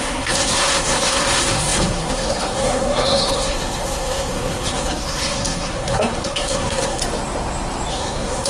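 Hands handling a plastic ABS wheel-speed sensor connector and its wiring inside the wheel arch: light rustling with scattered clicks, the loudest a sharp click about five and a half seconds in and a few more near the end.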